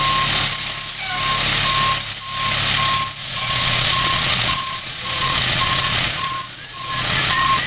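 Fire truck reversing: its back-up alarm beeps evenly at one pitch, over the steady low hum of the idling engine.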